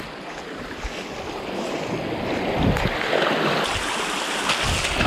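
Small waves washing over rocks in shallow seawater, with irregular splashes of feet wading through it.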